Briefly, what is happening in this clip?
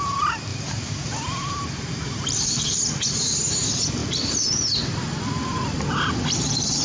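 Animal calls: a few short, arched whistled notes.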